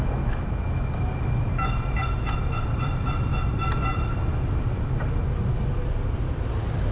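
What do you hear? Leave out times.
Light-rail train alongside, its bell ringing in quick repeated strokes in three spells.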